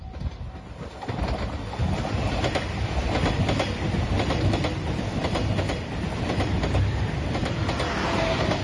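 JR Shikoku 2700 series diesel express train passing close by, its wheels clicking rapidly over the rail joints. It gets loud about half a second in and drops away right at the end.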